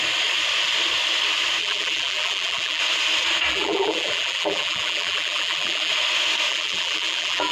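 Goat meat sizzling in a metal pot on the stove, a steady hiss, with a few short scrapes and knocks of a spatula against the pot about three and a half seconds in and again near the end.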